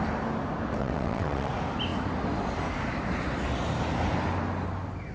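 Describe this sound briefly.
City street traffic: vehicles passing over a steady low engine hum.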